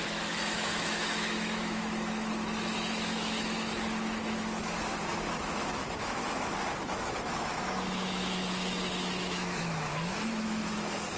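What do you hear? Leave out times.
1984 Audi 4000 race car's engine running hard on track, heard from inside the stripped, roll-caged cabin. Its pitch climbs and drops several times as the car is driven through the gears.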